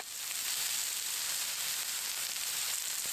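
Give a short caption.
A few quick clatters of a utensil or pan.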